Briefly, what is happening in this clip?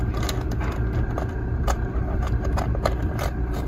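Kittens moving about and scrabbling in their pen, making small irregular scratches, clicks and scrapes over a faint steady hum.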